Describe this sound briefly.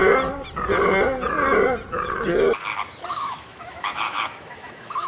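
A sequence of different animal calls.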